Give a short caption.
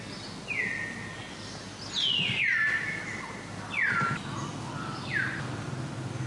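Birds calling faintly: about six short notes that each fall sharply in pitch.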